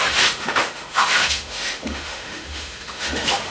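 Paper wallpaper strip rustling and rubbing as it is handled and pressed onto a glued wall, in a few short rustles.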